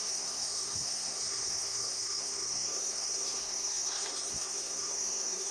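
A steady, high-pitched insect chorus with a fast pulsing trill that holds at an even level throughout.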